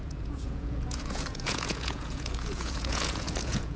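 Plastic bags of dried carioca beans crinkling and rustling as a hand handles them in their shelf box, in two spells: about a second in and again near the end.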